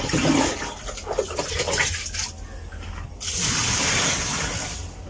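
Water being scooped up with a plastic pitcher and poured by hand into the tub of a twin-tub washing machine to fill it. It splashes unevenly at first, then pours in a steady stream for about two seconds from about three seconds in.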